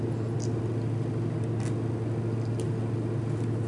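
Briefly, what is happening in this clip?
A steady low hum, with scattered small clicks and taps of plastic Lego pieces being picked out and handled.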